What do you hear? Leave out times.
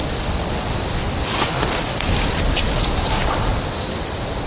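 Crickets chirping in a steady, evenly pulsing rhythm.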